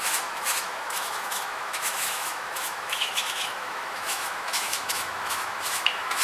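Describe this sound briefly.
Pastry brush bristles dabbing and swiping over the crusts of baked bread rolls: a continual run of short, soft swishes and light taps, over a steady background hiss.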